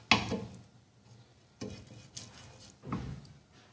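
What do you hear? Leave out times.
Silicone basting brush rubbing and scraping butter across the ridges of a grill pan, in irregular strokes with quiet gaps between, and a couple of short knocks of the brush against the pan.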